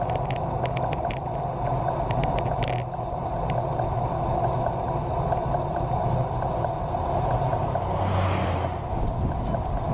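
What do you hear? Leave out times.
Wind and road noise from a road bike in motion, heard through a handlebar-mounted camera: a steady rumbling rush with scattered small clicks and rattles from the mount.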